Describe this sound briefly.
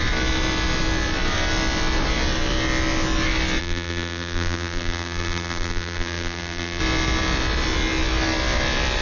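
Corded electric dog-grooming clipper running with a steady buzz as it shears a Shih Tzu's coat.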